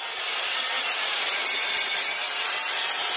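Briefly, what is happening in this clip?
Angle grinder cutting steel square bar.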